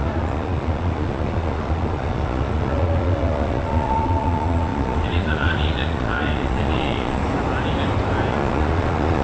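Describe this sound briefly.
Hitachi HID diesel-electric locomotive and its coaches rolling slowly alongside a platform: a steady rumble of engine and wheels on rail.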